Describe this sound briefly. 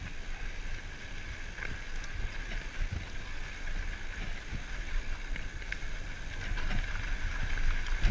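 Mountain bike riding fast down a dirt trail.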